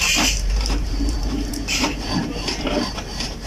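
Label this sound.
plastic wrap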